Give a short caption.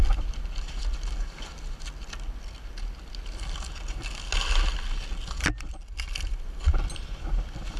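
Dead, dry Washingtonia palm fronds rustling and crackling as gloved hands grip and pull at them. A few sharp snaps or knocks come through.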